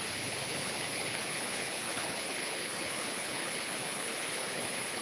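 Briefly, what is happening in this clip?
Waterfall cascading down tiers of rock ledges: a steady, unbroken rush of falling water.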